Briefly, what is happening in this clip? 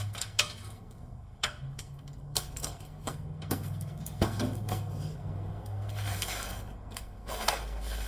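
Scattered metal clinks, clanks and scrapes as an old Ford Super Duty front wheel hub and its dust shield are worked off the splined axle shaft and set down.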